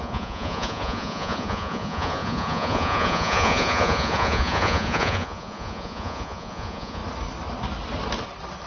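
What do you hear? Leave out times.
Motorized LEGO City 60197 passenger train running on plastic LEGO track: a steady rattle of wheels and a thin electric-motor whine.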